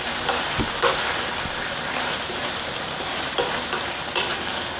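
Potatoes and shishito peppers sizzling in a frying pan in their reduced soy-and-chili braising glaze, stirred with a wooden spatula. The spatula knocks against the pan a few times.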